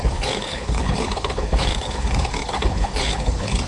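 Pedal boat's pedal crank and paddle-wheel drive clattering in a steady rhythm as it is pedalled, over a low rumble.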